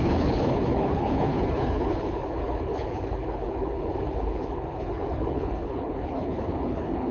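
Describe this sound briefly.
Interior running noise of a moving Budd R32 stainless-steel subway car.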